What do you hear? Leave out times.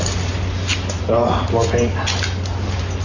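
A man's voice speaking in short bursts over a steady low hum in a small workshop room, with a couple of light ticks.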